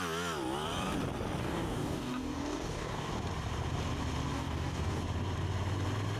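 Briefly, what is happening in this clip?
Yamaha Ténéré 700's parallel-twin engine heard onboard while riding, its pitch rising and falling as the rider accelerates and changes gear, over a steady rush of noise.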